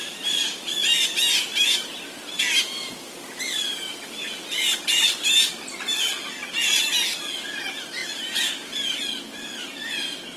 Large flock of hungry blue jays hunting small caterpillars in the trees. Motorboat drone and passing vehicles in distance. Zoom H2n with EQ and levels post.